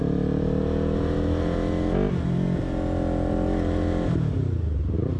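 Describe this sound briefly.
Yamaha YZF-R3's parallel-twin engine pulling up through the revs.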